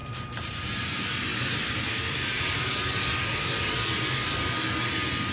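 A pressurised jet hissing steadily for about five seconds, cut off by a single sharp thump near the end.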